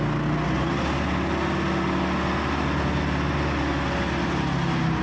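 Large forklift's engine running steadily while it carries a heavy rollback bed on chains, its pitch shifting slightly about a second in and again near the end.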